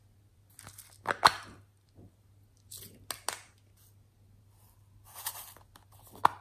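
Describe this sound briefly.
Small plastic containers being handled: sharp plastic clicks of lids snapping open or shut, three of them loud, between brief rustling bursts of sequins and glitter being shaken out.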